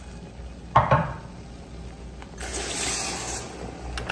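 Toasted dried chiles and water going into a hot clay pot of roasted tomatillos: a sharp crackle about a second in, then about a second of sizzling hiss near the end.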